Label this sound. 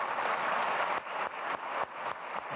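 applause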